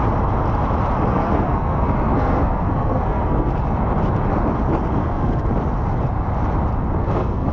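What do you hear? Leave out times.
Steady road and wind noise from a car driving on a highway, with wind buffeting the microphone.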